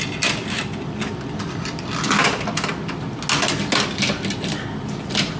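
Small die-cast toy cars clicking and clattering as they are picked up and set down on a play table, in a handful of separate sharp clicks.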